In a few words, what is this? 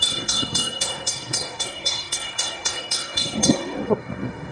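crossing bell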